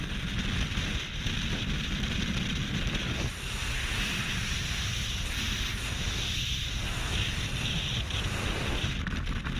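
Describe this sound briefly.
Freefall wind buffeting a skydiver's helmet-mounted camera microphone: loud, steady rushing wind noise.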